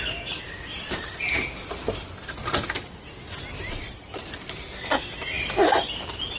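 Paper photo cards being handled and sorted, with light rustling and a sharp tap a little under three seconds in, over faint bird chirps; a short sound falling in pitch comes near the end.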